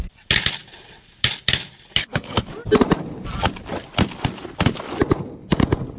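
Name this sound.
shotgun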